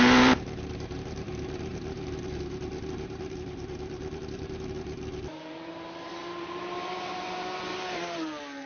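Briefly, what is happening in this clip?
Motorcycle engine revving as the bike rides past, its pitch climbing and dropping several times.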